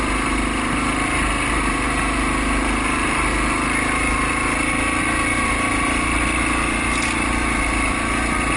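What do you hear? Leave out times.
ATV engine running steadily under load as the machine climbs a rough, rocky hill trail.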